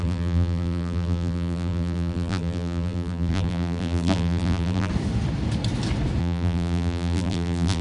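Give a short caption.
Steady low rumble of an Airbus A321 airliner heard from inside the passenger cabin, with scattered sharp clicks and knocks throughout.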